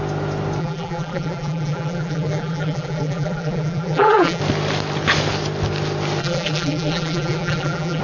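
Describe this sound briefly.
A steady hum of several held tones.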